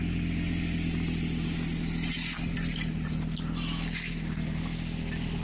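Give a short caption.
A steady low mechanical hum, like an engine running nearby.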